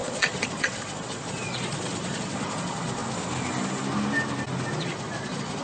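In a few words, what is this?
ambience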